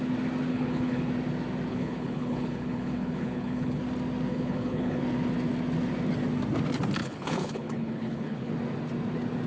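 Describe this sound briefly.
Toyota 4Runner heard from inside the cab while driving slowly along a dirt trail.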